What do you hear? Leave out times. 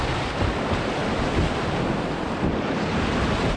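Whitewater rapids rushing and splashing around a kayak's bow, heard close up from a camera on the boat's deck.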